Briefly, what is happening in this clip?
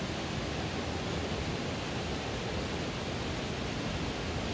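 A steady outdoor rushing noise, like running water or wind, with no distinct events, its level jumping abruptly a few times.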